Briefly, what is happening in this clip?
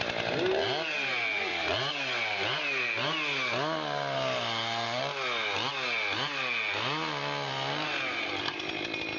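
Chainsaw running at speed, its pitch dipping and recovering over and over.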